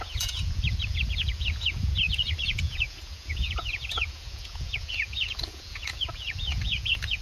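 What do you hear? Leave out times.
Chickens clucking, with many quick high chirps throughout and scattered sharp clicks.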